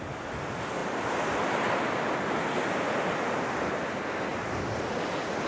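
Storm surf from a rough sea breaking against a concrete seawall and beach: a steady, wide rush of waves that builds over the first second, with strong wind mixed in.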